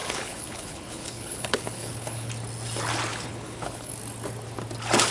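A hooked peacock bass thrashing and splashing at the water's surface during the fight, with the loudest burst of splashing near the end. A low steady hum runs under the middle part.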